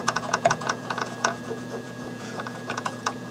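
Cotton swab with alcohol scrubbing the read/write head of a Commodore 1541 disk drive: a run of small irregular clicks and scratches, over a faint steady hum.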